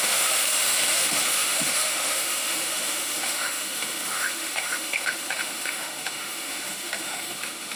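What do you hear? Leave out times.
Thick puréed curry sauce poured into hot oil in a stainless steel saucepan, setting off a loud sizzle with spitting pops that slowly dies away.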